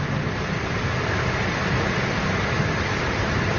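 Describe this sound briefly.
Nissan Sentra's engine idling steadily with the air conditioning switched on. The mechanic suspects the ignition coils of giving uneven output, the cause of its hunting idle and check engine light.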